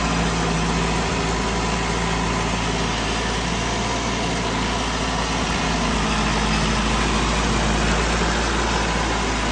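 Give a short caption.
Mahindra 6010 HST tractor's diesel engine running at idle.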